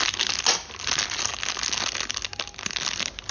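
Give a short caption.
Crinkly pink wrapper of an L.O.L. Surprise doll ball being crumpled and peeled open by hand, crackling in irregular bursts.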